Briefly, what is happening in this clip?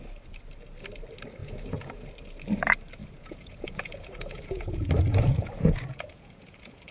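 Sea water heard from a camera underwater along a rocky shore.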